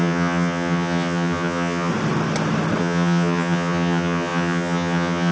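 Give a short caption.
Fast floodwater rushing, with a steady low engine drone from a box-bodied off-road truck fording the river.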